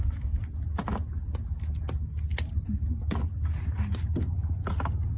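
Light, irregular clicks and crackles of food being handled by hand on a plate, about a dozen sharp ticks spread over several seconds, over a low steady rumble.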